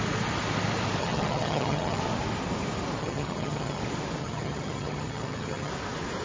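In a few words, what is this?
vehicle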